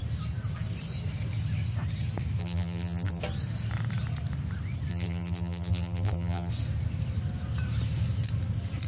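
Steady high-pitched drone of insects, crickets or cicadas, over a low rural background hum, with a few faint clicks. Short scraping, rustling noises come in bursts near the end.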